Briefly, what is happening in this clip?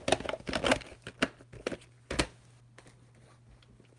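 A VHS cassette and plastic clamshell cases being handled.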